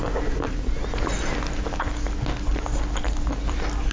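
Biting and chewing a dense, dry chunk of edible clay of the 'Ryzhik' (Podsolnukh) variety: irregular sharp crunches and crackles as the piece splits under the teeth and is ground between them.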